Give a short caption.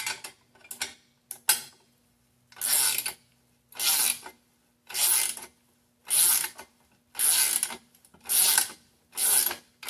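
Socket ratchet tightening a bolt on a steel belt grinder frame, its pawl clicking on each back-swing.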